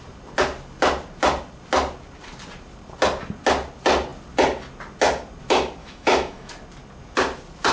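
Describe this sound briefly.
A crow pecking food out of a metal tin, its beak striking the tin in a run of sharp, irregular taps, often two or three in quick succession, with short pauses between bouts.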